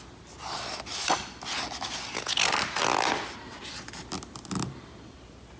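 A picture book's paper page being handled and turned: soft rustling and rubbing of paper, with a sharp tap about a second in and a louder rustle about two and a half seconds in.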